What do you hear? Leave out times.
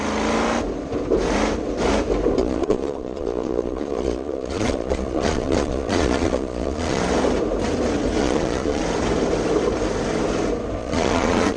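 Ford 351 Cleveland V8 in a rough-truck Bronco running steadily at the line.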